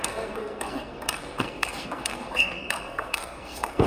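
Table tennis rally: the celluloid ball clicks sharply and irregularly off the bats and the table, with a brief high squeak about two-thirds of the way through.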